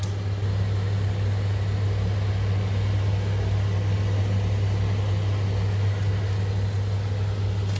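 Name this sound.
hum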